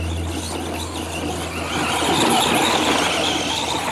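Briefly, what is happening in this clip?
Electric motor and drivetrain of a Traxxas Slash 4x4 RC truck running.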